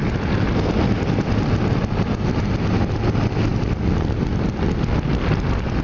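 Motorcycle engine running steadily at cruising speed, with a low even hum under wind rushing over a helmet-mounted microphone.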